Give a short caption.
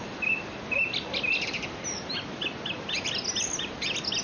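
Small birds chirping and twittering almost continuously: many short chirps and quick trills of repeated notes, over a faint steady background hiss.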